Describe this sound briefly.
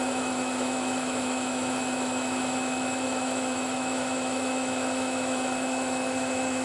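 Morphy Richards Easy Blend personal blender, its 300-watt motor and stainless steel blades running steadily on the high setting while blending milk, raspberries, ice cubes and yoghurt into a smoothie.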